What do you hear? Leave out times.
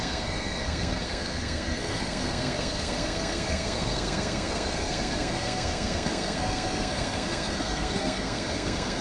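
Sailboat's inboard diesel engine running steadily while the boat moves in to dock.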